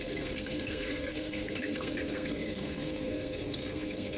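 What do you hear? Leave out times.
Water flowing steadily through a gold cup vortex concentrator, swirling in the clear cylinder so that gold settles in the cup, with a steady hum underneath and scattered faint ticks.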